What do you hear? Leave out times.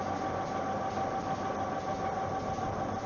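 Steady mechanical running of a train standing at a station platform, with a constant whine and fast regular ticking over it.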